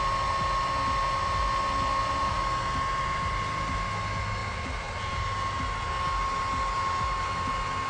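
Handheld electric heat gun running, its fan blowing with a steady whine, held on a vinyl decal to warm and soften it.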